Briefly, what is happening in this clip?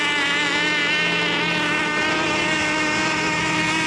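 Radio-controlled racing boats running on the water: a steady, high motor whine whose pitch wavers as they race and turn.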